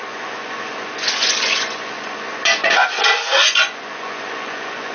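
Liquid pouring and trickling through a cone strainer and nut bag into a stainless steel pot, with metal pots knocking and clattering about three seconds in.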